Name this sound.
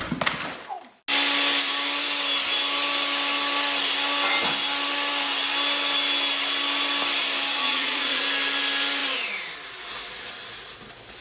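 electric motor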